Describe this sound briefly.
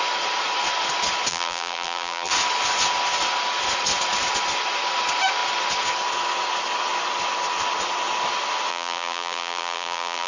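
Steady room hiss with a faint steady whine.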